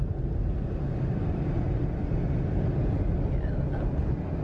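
Steady road and wind noise inside a moving car: an even low rumble with no breaks.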